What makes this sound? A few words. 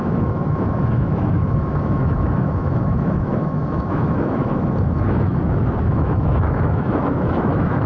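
e-scooter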